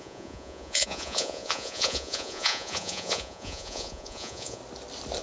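Cooked chickpeas being tossed with oil and spices in a mixing bowl: irregular light clicks and wet squishing, the loudest click about half a second in.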